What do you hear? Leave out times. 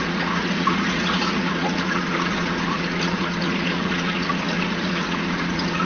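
Aquarium filter running: a steady trickle and bubbling of circulating water over a constant low hum.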